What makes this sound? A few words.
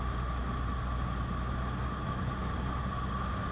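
light aircraft engine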